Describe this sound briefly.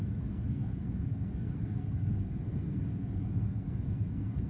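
Steady low rumble of engine and airflow noise heard inside the cabin of a Boeing 737-800 on its landing approach, from a window seat beside the CFM56-7B engine.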